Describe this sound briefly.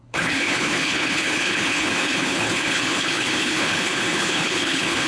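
Electric food processor grinding old-fashioned oats into a coarse flour.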